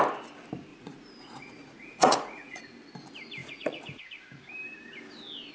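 A chef's knife chopping through kabocha squash rind onto a cutting board: two sharp chops about two seconds apart, with lighter knocks of the blade in between.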